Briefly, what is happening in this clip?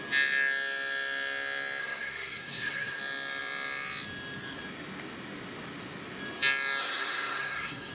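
SawStop table saw with a dado head stack running while finger joints are cut through boards held upright in a jig.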